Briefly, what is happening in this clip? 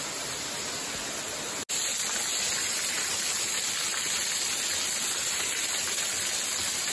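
Water of a small waterfall falling onto rocks: a steady rushing splash.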